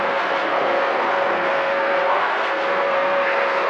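CB radio receiver on channel 28 hissing with open band noise between transmissions, with a steady single-pitch whistle running under the hiss, the beat of another station's carrier.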